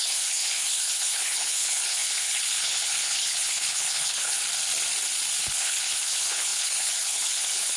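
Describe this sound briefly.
Chopped tomatoes and browned onions sizzling steadily in hot oil in a kadhai, stirred with a metal spoon that scrapes and knocks against the pan now and then.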